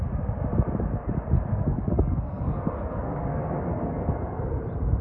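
Aircraft engine noise: a steady rushing rumble with uneven low surges and a faint held whine in the middle.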